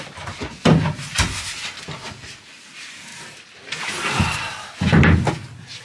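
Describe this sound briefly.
Plywood floor boards being lifted, slid and set down on a van's floor: irregular wooden knocks and thumps with scraping as the boards rub against each other.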